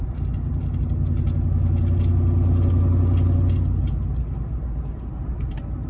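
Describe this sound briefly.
Inside the cab of a lowered pickup truck under way.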